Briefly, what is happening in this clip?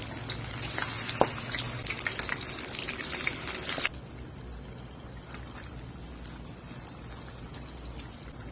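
Battered chicken feet sizzling and crackling in hot deep-frying oil.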